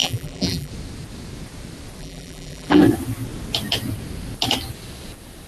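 A few faint, sharp clicks at a computer, several in quick pairs, with a slightly heavier click about two and a half seconds in.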